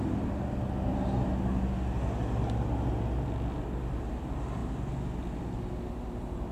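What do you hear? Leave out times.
Reims Cessna F172N Skyhawk's four-cylinder piston engine and propeller droning in flight overhead.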